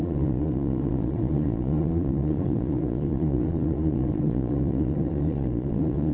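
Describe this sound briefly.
Cabin noise inside a Boeing 737 in flight: a steady low drone of the engines and rushing air, even throughout.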